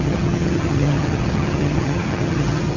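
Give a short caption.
Steady jet airliner cabin drone, heard from inside a cabin in flight, loud and low.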